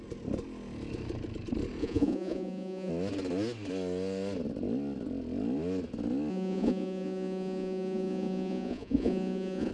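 Dirt bike engine under load on a steep hill climb, revving up and down repeatedly as the throttle is worked. It holds high revs for about two seconds past the middle, dips sharply, then revs again before dropping off near the end.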